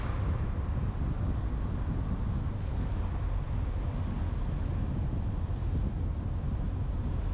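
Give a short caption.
Car driving along a road: steady low rumble of tyres and wind buffeting the microphone.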